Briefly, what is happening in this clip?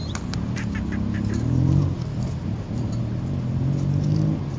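Rose-ringed parakeets clambering on a wire cage: light clicks and taps of claws and beak on the metal bars in scattered runs.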